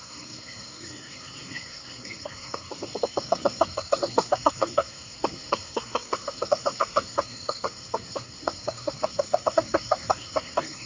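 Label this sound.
junglefowl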